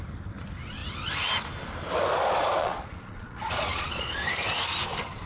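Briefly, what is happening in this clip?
Traxxas Rustler VXL RC stadium truck's brushless electric motor whining up in several short bursts as the truck accelerates, with tyre noise on asphalt.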